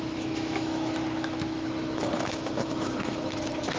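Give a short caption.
A steady mechanical hum holding one even tone.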